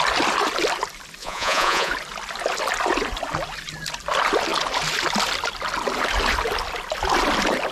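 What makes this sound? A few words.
water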